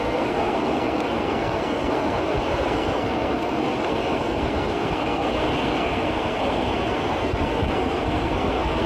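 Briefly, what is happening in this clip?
Large waterfall rushing: a steady, unbroken noise of falling water.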